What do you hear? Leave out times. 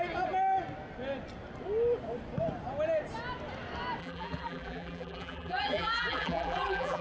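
Voices shouting calls on a soccer field in repeated bursts with short pauses, over faint background chatter.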